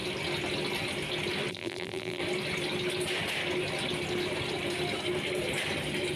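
Aquarium water running steadily, a continuous trickling and splashing as from a filter return or overflow, with a faint steady pump hum underneath.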